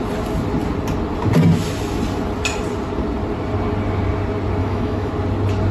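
Steady low hum with one sharp knock about one and a half seconds in and a few light clicks near the end, from hands and tools working at a car's sill. No welding arc is heard.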